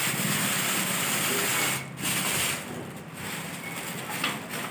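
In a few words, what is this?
plastic bag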